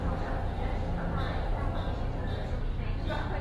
Sec., Zhongshan N. Rd., Tamsui Dist. - Inside the restaurant
Inside the restaurant, The sound of cooking, TV news sound